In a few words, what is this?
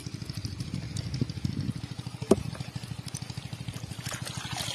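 water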